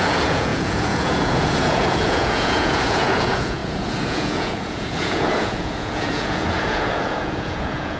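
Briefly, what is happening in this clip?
Boeing 767-300 freighter landing.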